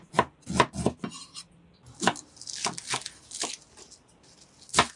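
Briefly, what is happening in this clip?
Chef's knife chopping garlic cloves on a bamboo cutting board.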